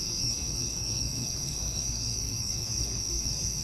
Leesburg, VA, USA - Nighttime sounds
Sounds of a summer night in Leesburg, VA. Recorded on a Tascam DR-07MKII with internal mics in A-B (wide stereo) position.
Post-processing included: trimming start and finish (with fades), cutting two small sections of distortion in the middle, and normalizing.
Recording starts at about 12:33am on August 16, 2015.
16 August 2015